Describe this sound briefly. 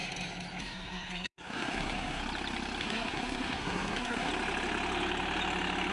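Deutz-Fahr tractor's diesel engine running steadily as it pulls a laser land leveller through loose soil.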